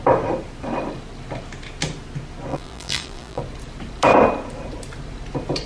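A glass whiskey bottle being opened by hand: scattered small clicks, scrapes and taps at the cap and neck, with one louder knock about four seconds in.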